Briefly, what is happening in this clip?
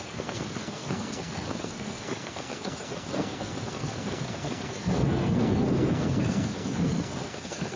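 Steady rain falling on leaves and waterlogged ground, with three low rolls of thunder.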